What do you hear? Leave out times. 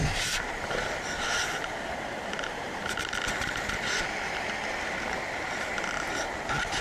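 Stream running steadily.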